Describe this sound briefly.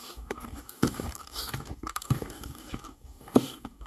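Footsteps crunching on a gravelly dirt hiking trail, an uneven run of scuffs and crunches with a few sharper ones, over a low rumble.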